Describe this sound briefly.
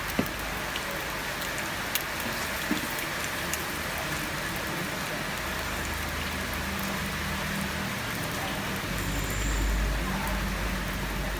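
Steady heavy rain.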